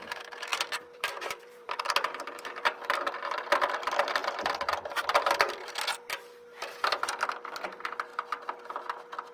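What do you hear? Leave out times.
Screwdriver backing out the mounting screws of a furnace draft inducer blower housing: rapid, dense clicking and scraping in several runs with short pauses between them.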